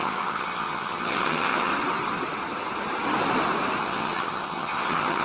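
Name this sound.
ocean waves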